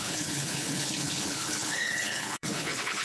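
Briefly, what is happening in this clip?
Kitchen tap water running and splashing over scallops and clams in a metal mesh strainer in a stainless steel sink, with shells rubbing and clicking together as they are scrubbed by hand.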